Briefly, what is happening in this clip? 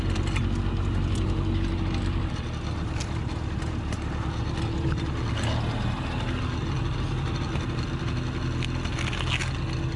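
A boat motor running steadily.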